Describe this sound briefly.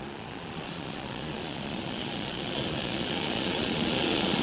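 Freight train hauled by a Siemens Vectron electric locomotive.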